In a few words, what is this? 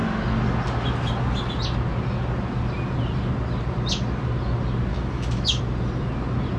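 finch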